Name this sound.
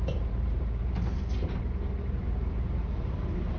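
lorry engine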